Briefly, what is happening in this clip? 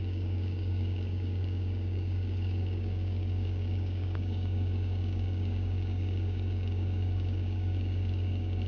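A steady low machine hum, like a motor idling, that holds unchanged throughout.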